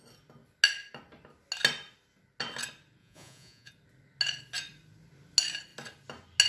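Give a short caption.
Steel spoon clinking and scraping against a plate and bowl as pieces of cooked sweet potato are scooped across, in irregular sharp clinks that ring briefly.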